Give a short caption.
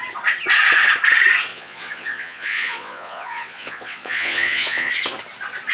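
Flock of young chickens calling in a chicken house.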